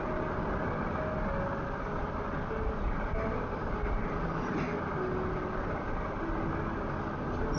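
Steady rumbling background noise with a few faint, brief tones and a small click about four and a half seconds in.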